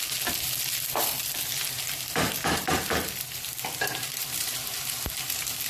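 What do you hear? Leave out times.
Rice and sautéed vegetables sizzling steadily in a hot pan while being stir-fried, the utensil scraping and knocking against the pan.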